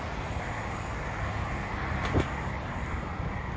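Steady rushing wind and road noise while riding a bicycle, with a single sharp knock about two and a half seconds in.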